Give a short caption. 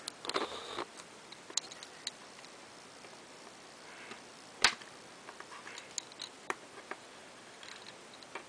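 Small metal clicks and taps of a screwdriver working the steel can and end cap of a small 130-size DC motor as it is pushed back together, irregular and scattered.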